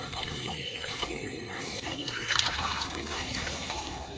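Water sloshing and swishing around a person wading waist-deep through a muddy backwater channel, a steady low wash with small splashes.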